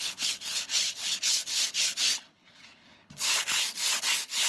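Sandpaper on a hand sanding block rubbed back and forth over hardened masonry filler on a concrete fence post, about four strokes a second. The strokes stop for about a second in the middle, then start again.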